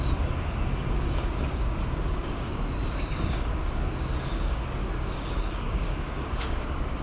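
Outdoor ambience with a bird calling: a high whistled note sliding down in pitch, repeated every second or so, over a steady low rumble.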